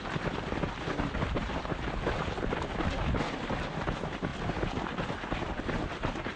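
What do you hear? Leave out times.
Steady noise of running: quick, irregular footfalls and rustling, with wind rushing over the microphone of a camera carried by the runner.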